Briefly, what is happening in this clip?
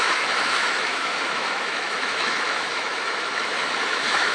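Whitewater rapid rushing steadily, heard up close from an action camera riding at water level through the rapid.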